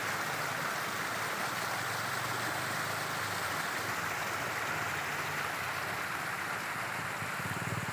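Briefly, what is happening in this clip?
Steady outdoor hiss.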